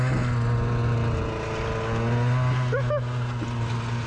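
1983 Yamaha Excel III snowmobile's two-cylinder two-stroke engine running steadily on throttle as the sled pulls out of soft grass onto gravel, its pitch sagging slightly and recovering.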